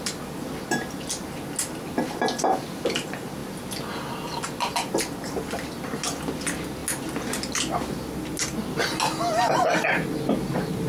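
Scattered light clicks and clinks of a fork and a glass against a ceramic bowl and tabletop, the sharpest about two and a half seconds in, with small mouth sounds of chewing and drinking from a glass of water near the end.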